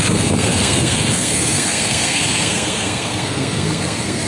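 Heavy rain, a steady rushing noise, with wind rumbling on the microphone.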